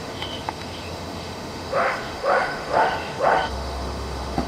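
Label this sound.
dog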